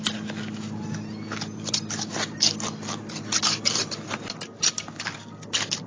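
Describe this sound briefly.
Steel trowel scraping wet cement mortar out of a plastic bucket and across bricks, with bricks scraped and knocked as they are set into place: a run of short, irregular scrapes and clicks.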